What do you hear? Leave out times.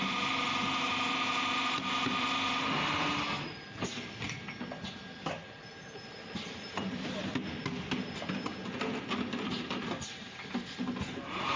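Automatic piston filling machine running.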